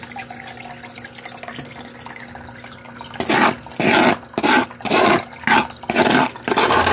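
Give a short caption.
Water trickling steadily through a small electric recirculating toolbox sluice, over a faint steady pump hum. A metal scoop scrapes and tips gravel from a plastic gold pan into the water in a few louder bursts.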